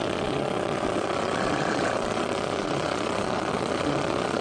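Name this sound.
boat engine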